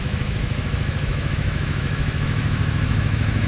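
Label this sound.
engine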